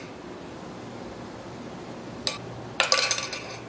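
The metal ring of a Tiki Toss ring-and-hook game clinking against the metal hook on its wooden board. A short clink comes about two and a half seconds in, then a louder jangling clatter of about half a second as the ring lands on the hook.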